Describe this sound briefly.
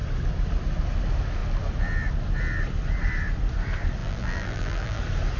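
Crows cawing.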